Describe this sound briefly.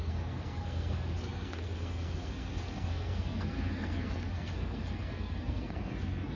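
Steady low rumble of distant city traffic, under a faint open-air hiss.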